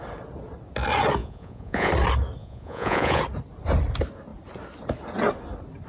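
Gritty scraping of bricklaying work, bricks and a steel trowel grating against sandy mortar and each other, in about five strokes roughly a second apart.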